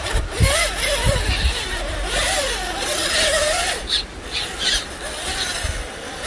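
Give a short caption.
1/8-scale RC rock crawler working over rock: its small electric motor and gears whine, rising and falling with the throttle, while the tyres and chassis scrape, click and clatter against the stone.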